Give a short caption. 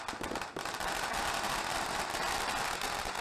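A long string of firecrackers going off: a loud, dense, unbroken crackle of rapid bangs.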